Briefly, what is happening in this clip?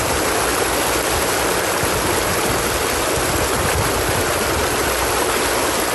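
Water flowing steadily in a stream, an even rushing with no let-up, and a few soft low rumbles now and then.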